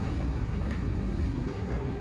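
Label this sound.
diesel locomotive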